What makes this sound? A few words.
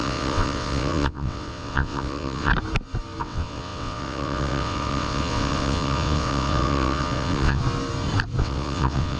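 jet ski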